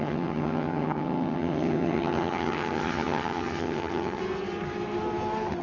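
Several superbike racing motorcycles at high revs as a pack goes through a bend, their engine notes overlapping and rising a little partway through.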